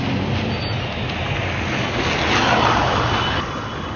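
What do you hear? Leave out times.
Busy road traffic of motorcycles and vans.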